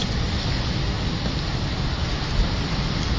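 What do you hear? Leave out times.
Steady low rumbling noise, like wind on the microphone, with a few sharp clicks as hands and a spoon handle spiny sea urchin shells.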